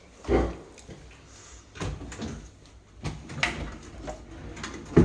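A wooden wardrobe drawer being handled, sliding and bumping shut, with a string of knocks and thuds: the loudest about half a second in and a sharp knock about five seconds in.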